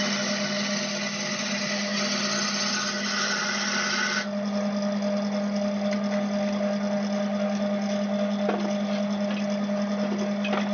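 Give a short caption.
Wood lathe running with a steady motor hum while a long turning tool cuts into a large spinning log.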